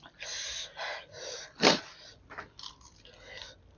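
Close-miked chewing and mouth noises of people eating noodles, with one short, sharp loud burst about two seconds in and a few small clicks after it.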